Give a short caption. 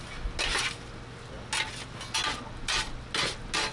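Metal spatulas clacking and scraping against a flat steel griddle as stir-fried noodles are tossed and chopped, over a steady sizzle of frying.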